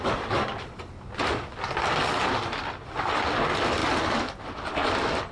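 Black plastic tarp rustling and crinkling as it is dragged and pulled over a stack of hay bales. There are softer rustles at first, then a few long swishes from about one and a half seconds in.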